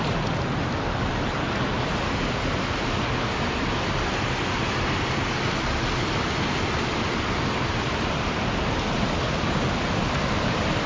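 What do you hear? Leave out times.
Stream water flowing and rushing steadily.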